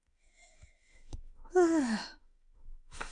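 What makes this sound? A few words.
sigh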